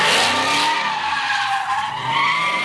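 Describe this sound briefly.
Car tires squealing continuously as a car spins doughnuts, with the engine revving up and down over and over.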